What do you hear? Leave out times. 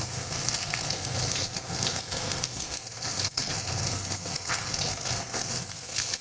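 Sliced onions sizzling in hot fat in a non-stick frying pan: a steady hiss with many small crackles and pops as they start to fry.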